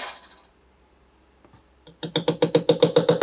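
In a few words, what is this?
hammer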